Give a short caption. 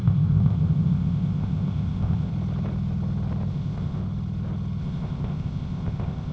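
2016 Harley-Davidson Tri Glide's Twin Cam 103 V-twin engine running steadily at about 2,400 rpm while the trike cruises at about 32 mph, a loud, even low drone.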